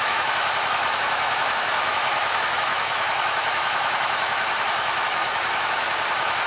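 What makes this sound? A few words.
motorcycle engine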